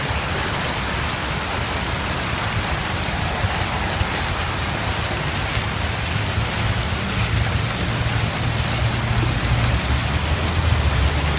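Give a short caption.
Fountain jet splashing down into a pond: a steady rush of falling water.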